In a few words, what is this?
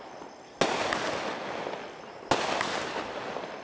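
fireworks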